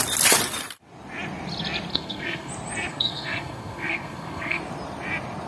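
Footsteps crunching on dry leaves and twigs for about a second and a half, then the sound cuts to a faint, even series of bird calls, about two a second, with a couple of brief high chirps from a second bird.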